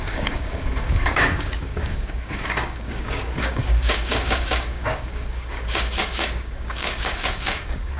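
Airsoft guns firing three short, rapid strings of shots, four to six cracks each at about seven a second, about four, six and seven seconds in. Under them runs a steady low rumble of movement and handling noise.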